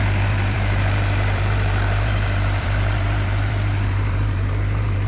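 Tractor's diesel engine running steadily, a low even drone, as it ploughs a wet rice paddy.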